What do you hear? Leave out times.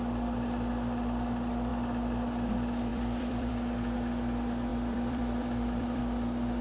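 A steady mechanical hum with one strong low tone under a constant low rumble. It does not change throughout.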